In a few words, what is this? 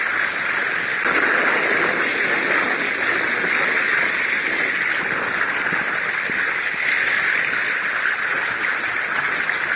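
water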